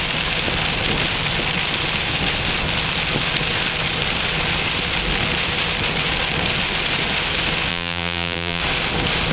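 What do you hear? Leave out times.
Heavy rain pouring steadily onto a car in a thunderstorm, a loud, even hiss.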